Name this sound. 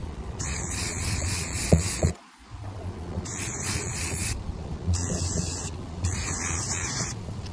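spray paint can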